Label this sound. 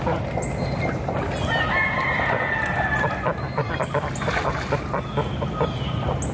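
rooster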